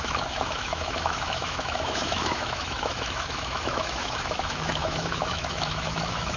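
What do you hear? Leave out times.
Shallow creek water trickling over rocks, with the RC crawler's Hobbywing Fusion SE 1800kV brushless motor whining in a series of short, rising spurts as it is throttled through the water, along with scattered light clicks of tires on rock.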